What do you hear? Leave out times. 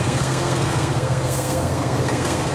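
A Caltrain commuter train of bilevel gallery passenger cars passing close by, its wheels rumbling on the rails.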